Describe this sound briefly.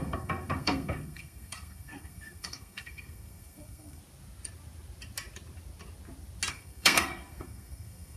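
Metal clinks and knocks of a driveshaft universal joint being seated by hand into the rear axle's pinion yoke.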